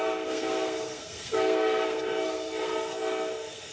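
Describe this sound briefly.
Diesel locomotive's air horn sounded again and again in about twenty short and longer blasts, a chord of a few close tones, with the train's running rumble underneath.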